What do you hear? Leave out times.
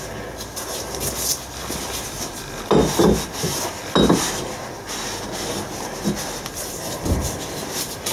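Cloth wiping and rubbing over a metal tractor half-shaft bearing housing as it is cleaned by hand.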